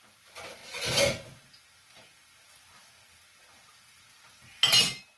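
A metal fork clattering and scraping against a frying pan of roasted meat, in two short bursts, the sharper and louder one about five seconds in.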